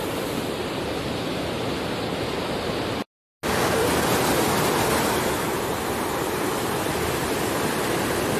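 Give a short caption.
Rain-swollen channel of water rushing and churning over rocks: a steady, even rush.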